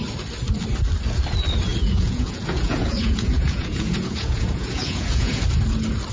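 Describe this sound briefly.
Guinea pigs chewing and tugging at fresh long grass, the stems rustling, with short low calls now and then.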